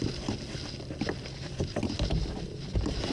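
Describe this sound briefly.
Handling gear in a boat's storage locker: rustling of a bag and irregular clicks and knocks as items shift.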